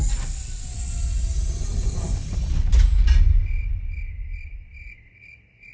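A loud rushing, rumbling noise with two sharp knocks near its end, dying away after about three and a half seconds, then crickets chirping in an even rhythm of about two chirps a second.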